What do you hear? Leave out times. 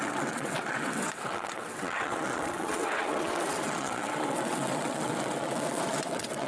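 Skateboard wheels rolling on concrete, with several sharp clacks of the board popping and landing.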